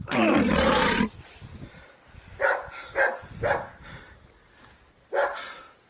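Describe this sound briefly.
Wordless yells from men's voices.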